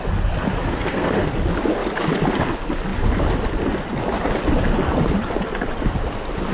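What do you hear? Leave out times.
Sea waves washing against the rocks, with wind rumbling on the microphone.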